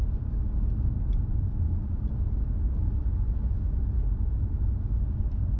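Steady low rumble of road and engine noise inside the cabin of a car driving slowly, with a few faint ticks.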